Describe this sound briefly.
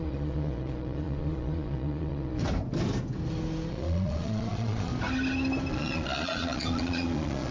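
Garbage truck's diesel engine idling.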